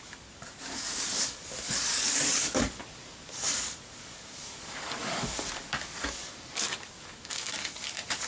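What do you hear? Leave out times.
Plastic packaging being handled: crinkling and rustling.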